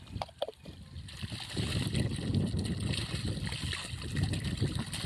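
Water pouring from a PVC irrigation pipe outlet into a shallow muddy pool, with splashing as hands scoop it up. A few sharp splashes come in the first second, then a steady rushing from about one and a half seconds in.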